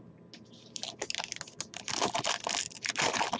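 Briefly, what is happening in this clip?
Foil trading-card pack wrappers crinkling and tearing as packs are ripped open by hand, in several stretches with short pauses between them.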